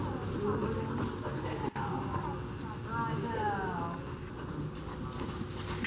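A horse's hoofbeats on the soft dirt footing of an indoor arena as it goes past under a rider, with a voice talking in the middle.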